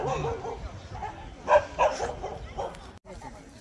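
Jindo dog barking twice in quick succession about two seconds in, over a murmur of people's voices.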